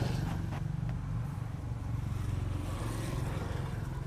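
A small engine running steadily at low speed, giving an even low hum with a fine rapid pulse.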